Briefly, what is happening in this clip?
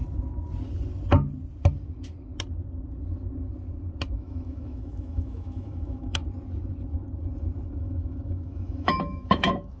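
Wood fire burning in a homemade wood-burning stove, with scattered crackles and pops over a low rumble.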